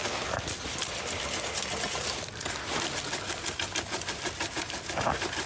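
Soil and clods rattling and scraping in a hand-held metal trap-bedding sifter as it is shaken, sifting dirt over a buried foothold trap. It sounds as a quick, uneven run of clicks and rattles.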